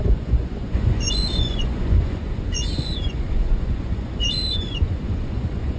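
Juvenile gull calling: three short, high, thin whistled calls, each falling slightly in pitch, about a second and a half apart, over a faint low rumble.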